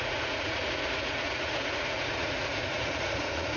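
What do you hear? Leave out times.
The four GEnx-2B turbofan engines of a Boeing 747-8 freighter running at taxi power.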